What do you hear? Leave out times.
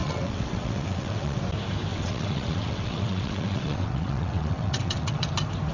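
Steady low roar from a commercial wok station, with metal ladle clinks against the pot and wok.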